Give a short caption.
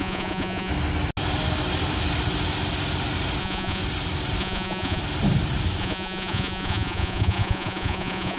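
Western Star 4700SB dump truck's Detroit DD13 diesel running steadily at idle while the hydraulic hoist lowers the dump body.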